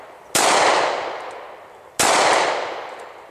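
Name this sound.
pistol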